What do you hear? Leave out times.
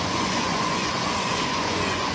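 Eurostar Class 373 high-speed train passing close by at speed. Its wheels on the rails and the air rush make a steady roar, with a faint steady whine running through it.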